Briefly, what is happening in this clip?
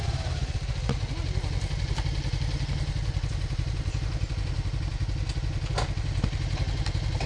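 Suzuki V-Strom 250's parallel-twin engine running steadily at low revs, a low drone as the bike rolls slowly and comes to a stop.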